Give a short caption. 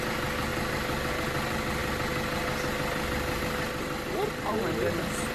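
Vehicle engine idling with a steady hum and a constant tone.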